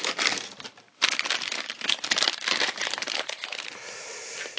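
Plastic parts packaging crinkling and rustling as it is handled, in short bits at first and then continuously from about a second in.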